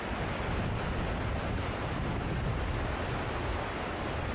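Ocean surf washing against a rocky shore, a steady rushing noise, with wind buffeting the microphone.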